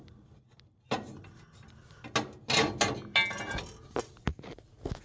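Irregular sharp knocks, clanks and a brief rattle of metal parts being handled by hand at an old gas boiler's burner compartment, the loudest strikes about a second in and around three seconds in.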